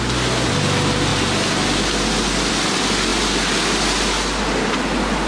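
Rushing water of a shallow creek cascade pouring over flat rock ledges: a steady hiss that grows brighter about half a second in and eases a little near the end.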